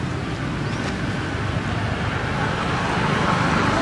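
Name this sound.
ambient noise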